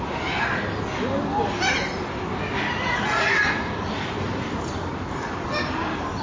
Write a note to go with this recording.
Lisbon zoo ambiance, people, animals, birds